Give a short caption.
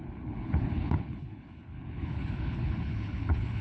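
Aerial fireworks shells bursting: a run of sharp bangs at uneven intervals.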